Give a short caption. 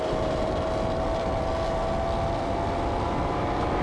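Dirt bike engines cruising down a street, the pitch drifting slowly up and down with the throttle, never dropping to idle, with wind rumbling on the microphone.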